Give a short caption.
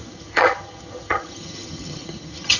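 A few short knocks and rustles of hand-held handling against a quiet room.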